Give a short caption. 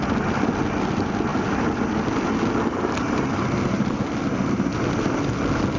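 Steady wind rush and road rumble from a moving road bicycle, heard through a handlebar-mounted camera-light's microphone.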